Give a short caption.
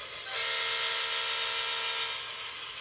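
Onboard sound system of an HO-scale MTH GP38-2 model diesel locomotive (Proto-Sound 3.0) playing a running diesel-engine sound through the model's small speaker.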